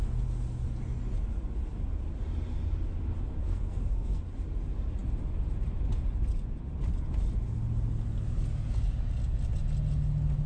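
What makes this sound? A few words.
car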